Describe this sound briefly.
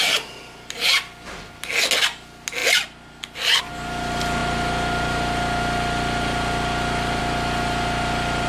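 A hand file rasping across chainsaw chain teeth in about eight to ten quick strokes.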